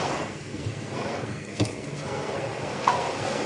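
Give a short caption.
Gas canister camping stove burning under a pot, a steady hiss.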